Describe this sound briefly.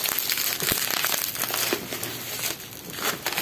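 Plastic packaging and bubble wrap crinkling and rustling as it is handled and pulled open.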